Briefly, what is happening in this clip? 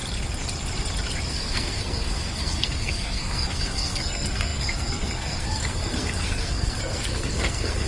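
Water pouring and trickling steadily into a tarpaulin tank. A thin, steady, pulsing high tone runs beneath it.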